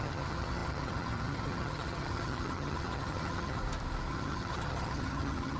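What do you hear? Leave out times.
Rollback tow truck's engine running with its hydraulic winch pulling a car up the tilted bed, a whining tone over it that wavers in pitch.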